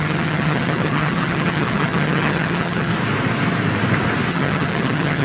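Steady background noise: a low hum with hiss above it, unchanging, with no voice.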